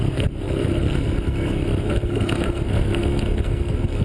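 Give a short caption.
Yamaha Grizzly 550 ATV engine running steadily under way on a rough dirt track, with continuous rumble from the ride.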